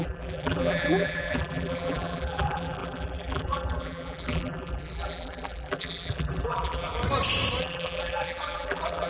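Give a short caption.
Live basketball play on a hardwood court in a large, mostly empty hall.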